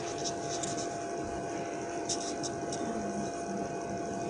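Steady hum with a thin high whine from a Canon C5535 copier running while it installs new firmware, with a few faint short rustles over it.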